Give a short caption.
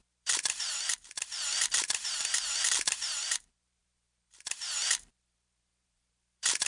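Press photographers' camera shutters clicking in rapid bursts.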